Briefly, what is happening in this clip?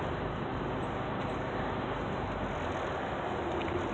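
Steady road and engine noise heard from inside a vehicle's cabin while it cruises at highway speed.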